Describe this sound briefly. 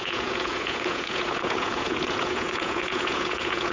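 Trek 4500 mountain bike tyres rolling over a gravel trail: a steady crunching hiss, dense with small ticks and pops of stones under the tyres.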